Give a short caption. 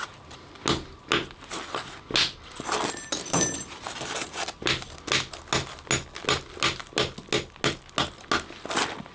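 Antler hammer striking a flint adze roughout held on a leather knee pad.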